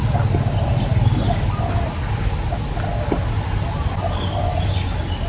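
Outdoor ambience: scattered short, faint bird chirps over a steady low rumble.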